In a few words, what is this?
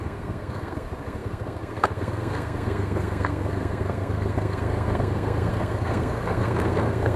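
motorcycle engine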